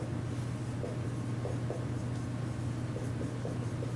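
Dry-erase marker squeaking and scratching across a whiteboard as a word is written in short strokes, over a steady low hum.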